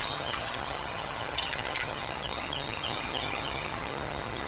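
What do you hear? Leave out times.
Steady outdoor background noise.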